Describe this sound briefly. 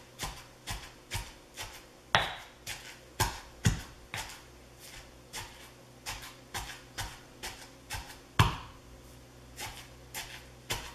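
Stone pestle pounding fried chilli and coconut sambol in a granite mortar.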